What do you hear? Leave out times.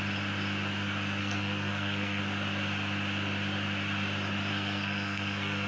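Steady electrical hum under an even hiss from a powered-up home-built FM transmitter and its power supply, unchanging throughout.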